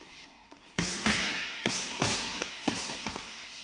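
Boxing gloves punching focus mitts held by a coach: about six sharp smacks in quick succession, starting about a second in, as the boxer throws right-left-right combinations on the pads.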